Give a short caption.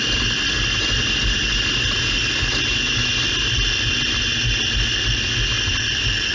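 Mercedes E500 4MATIC's front transfer case heard through a ChassisEAR contact microphone while driving: a steady loud mechanical noise with a high whine over a low rumble. The owner finds that it does not match the deceleration whine heard in the cabin, which rules the transfer case out as that whine's source.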